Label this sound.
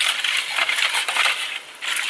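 campfire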